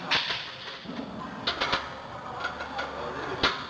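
A few sharp clicks and knocks over a steady background hiss, with a short hissy burst about a third of a second in and the loudest, a single sharp knock, near the end.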